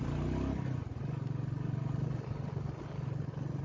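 Royal Enfield Classic 350's single-cylinder engine running steadily as the motorcycle is ridden, heard from the rider's position. A deeper rumble underneath drops away a little under a second in.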